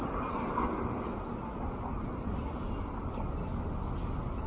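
Steady outdoor background noise, with one sharp click near the end.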